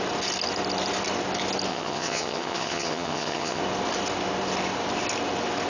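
A cat chewing and tearing at the leaves of a flower bouquet: faint, irregular little crunches and clicks, a cluster of the sharpest about half a second in.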